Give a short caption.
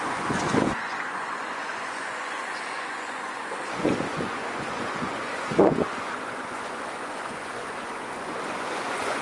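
Outdoor harbour-town ambience over a series of short clips, changing abruptly at each cut: wind on the microphone, lapping sea water and passing cars.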